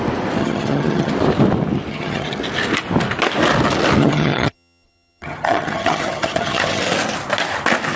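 Skateboard wheels rolling over rough asphalt, with several sharp clacks of the board hitting the ground during tricks. The sound cuts out briefly about four and a half seconds in, then more rolling and clacks follow.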